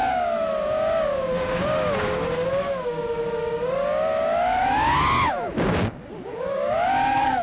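Brushless motors and 6-inch propellers of an Armattan Rooster FPV quadcopter, heard from its onboard camera, whining loudly with a pitch that wavers with the throttle. About five seconds in, the whine rises, then drops sharply almost to nothing as the throttle is cut in a dive. A second later it spools back up.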